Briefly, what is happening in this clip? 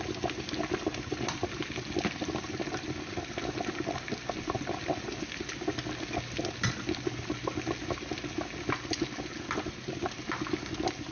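Sauce and sausage pans simmering and sizzling on the stove, a steady bubbling hiss.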